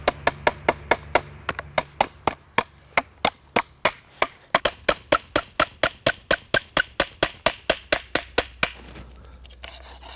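A small wooden peg tapped into a hole in a wooden upright with the folded metal body of a Leatherman multitool: a quick, even run of sharp knocks, about four or five a second, stopping about eight and a half seconds in.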